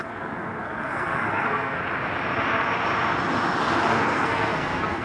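An aircraft flying overhead: a rushing noise that swells over the first few seconds and fades away near the end.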